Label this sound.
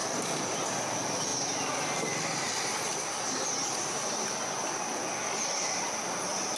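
insect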